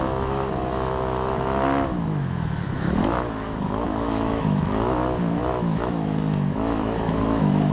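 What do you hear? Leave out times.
Dirt bike engine under hard riding on a motocross track, revving up through the gears and dropping off again and again as the rider shifts, brakes and accelerates through turns, heard from the rider's helmet.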